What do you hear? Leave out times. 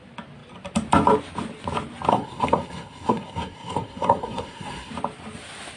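Screwdriver tightening the screws of a vacuum cleaner motor's carbon-brush holder.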